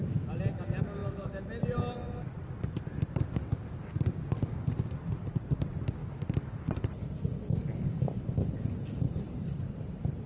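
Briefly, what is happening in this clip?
Footballs being kicked and passed repeatedly in a training drill: a run of sharp, irregular thuds of boot on ball. Players' voices call out at intervals.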